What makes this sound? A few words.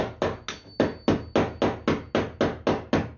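hammer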